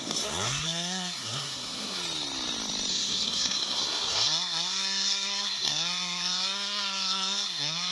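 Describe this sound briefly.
Stihl chainsaw cutting through a felled teak log at full throttle.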